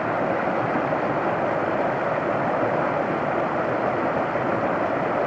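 Water rushing and splashing over rocks into a streamside hot-spring pool: a steady, unbroken rush.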